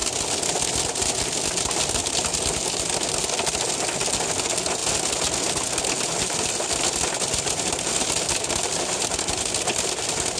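Hail and heavy rain drumming steadily on a car's roof and windows, heard from inside the car as a dense, unbroken patter of impacts.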